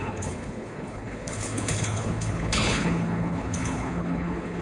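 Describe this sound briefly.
Bicycle chain and rear wheel parts clinking and rattling as the wheel is worked back into the frame with the chain over the cassette.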